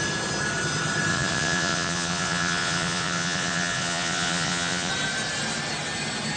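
Turbofan engines of a U.S. Air Force C-17 transport running as it taxis: a steady rushing roar with a high whine that drifts slightly lower.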